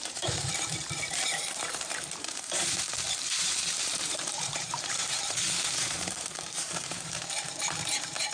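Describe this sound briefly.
A wire whisk stirring thin flour-and-water gravy in a stainless steel skillet, with wet sloshing and the wires scraping and clinking against the pan in irregular strokes, over a steady sizzle from the heated pan.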